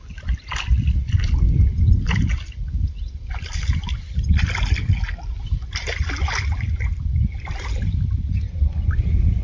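A hooked trout splashing at the surface in several short bursts as it is played in close to the bank, over a steady low rumble.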